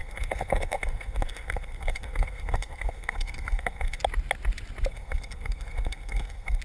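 Running footsteps on asphalt picked up by a body-worn action camera: a string of uneven knocks and taps, several a second, over a low rumble of wind and jostling on the microphone.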